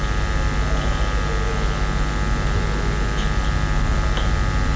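A steady electrical hum and buzz with hiss, unchanging throughout.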